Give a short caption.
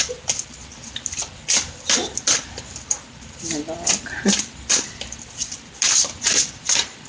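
A deck of tarot cards being shuffled by hand.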